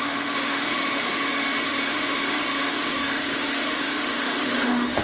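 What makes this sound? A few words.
cordless drill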